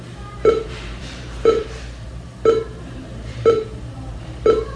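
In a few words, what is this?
computer beep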